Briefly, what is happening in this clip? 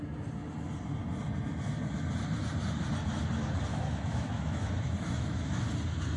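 Freight train cars rolling past a grade crossing.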